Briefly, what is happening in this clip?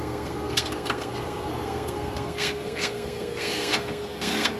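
Fieldpiece VP67 vacuum pump running with a steady hum while it pulls a vacuum on the AC system.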